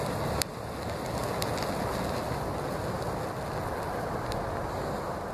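Steady low rumble and hiss of background noise, with one small click a little under half a second in.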